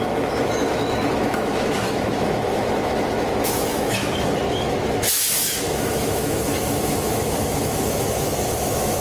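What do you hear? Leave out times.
An EMD GP9 diesel locomotive running as it moves a cut of freight cars.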